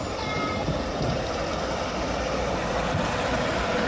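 A 7¼-inch gauge miniature railway train, a diesel-outline locomotive hauling a passenger car, approaching along the track and growing steadily louder.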